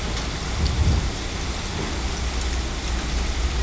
Soundscapes > Urban
Garbage Truck in the Rain
The stereo sound of a garbage truck making its way down the street that takes place every other Thursday at 11:30am here in the rainy PNW. Captured on Zoom F3 with SO.1 omni mics outside of my kitchen window onto the alley.